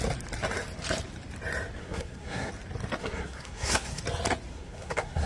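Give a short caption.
American bulldog growling as it bites and worries an armadillo on the ground, with irregular crunching and rustling of leaf litter under its jaws and paws.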